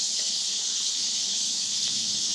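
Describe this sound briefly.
Steady, high-pitched chorus of insects calling without a break.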